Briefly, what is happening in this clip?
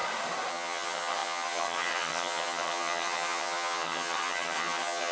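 Hand-held hair dryer blowing steadily while a stylist blow-dries long hair.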